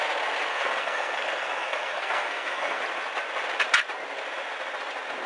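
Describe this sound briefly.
Inside the cabin of a Subaru STi rally car at speed on a dirt stage: a steady rush of tyre and gravel noise over the engine, easing off a little as the car brakes from about 75 to 50 mph with the throttle lifted.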